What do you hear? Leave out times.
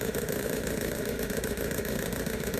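Roto Motor 85cc flat-twin four-stroke gas engine running on a test stand, turning a propeller at a steady speed.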